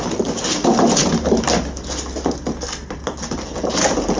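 Polystyrene packing peanuts rustling and pattering as hands scoop them away and they tumble back into a cardboard box: an irregular run of small, light ticks and rustles, thinning out in the middle and picking up again about four seconds in.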